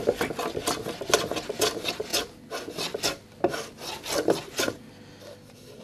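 Long steel hand plane shaving wood from a guitar body in quick short strokes, several a second, each a brief scraping swish. The strokes stop about five seconds in. The plane is cutting only over the neck area to set the neck break angle.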